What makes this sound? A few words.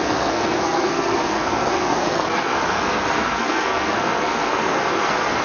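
blower fan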